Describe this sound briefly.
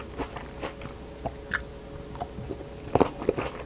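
Close-miked biting and chewing of crisp green apple grapes pulled off the stem: irregular sharp crunches and pops as the skins break. A faint steady hum runs underneath.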